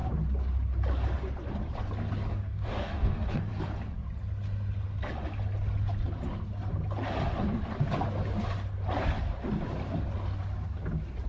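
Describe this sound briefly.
Wind buffeting the microphone over the sea, with waves slapping and lapping against a small boat's hull in uneven gusts and splashes.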